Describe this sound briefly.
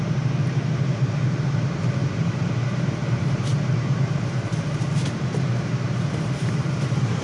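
Steady low hum of a car heard from inside the cabin, with a few faint clicks.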